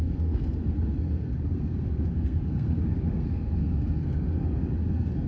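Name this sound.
airliner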